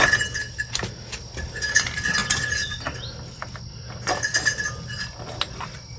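Light metallic clinks and taps of the starter gear and small engine parts being worked out of a Suzuki GSX-R 600's side case by hand, with a few brief rings of metal.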